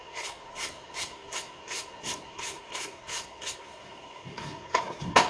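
Sandpaper scrubbed back and forth over a soldering iron's tip to clean off dirt before soldering: about ten short, even strokes, nearly three a second, stopping about four seconds in. A light knock follows near the end.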